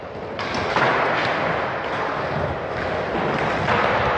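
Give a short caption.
Skateboard wheels rolling on a concrete bowl, with repeated knocks and thuds as the board hits the coping and lands.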